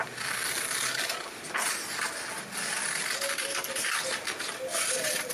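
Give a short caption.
Scissors cutting through an iron-on transfer paper sheet: a long run of short snips, with the paper rustling as it is turned.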